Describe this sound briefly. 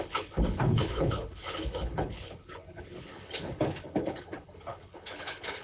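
Hand-milking a goat: irregular short squirts and rustles as milk is stripped from the udder into a metal pail.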